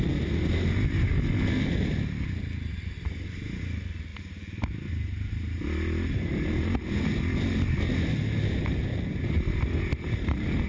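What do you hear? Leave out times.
1983 Husqvarna TC 500 motocross motorcycle running hard, its engine note rising and falling over and over as the throttle is opened and backed off.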